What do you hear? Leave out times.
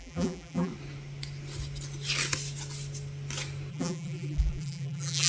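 Magic.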